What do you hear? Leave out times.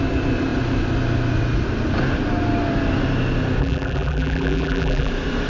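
Moto Morini X-Cape 650's parallel-twin engine running at steady road speed, its pitch rising and falling a little with the throttle, over a constant rush of wind noise.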